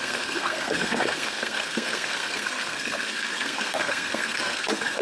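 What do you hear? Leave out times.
Steady trickle of running water into a pond, broken by irregular sharp splashes as sturgeon and carp break the surface to take floating food pellets.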